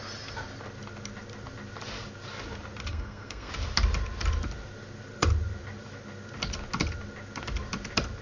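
Typing on a computer keyboard: irregular keystrokes, some in quick short runs, with a few heavier key presses.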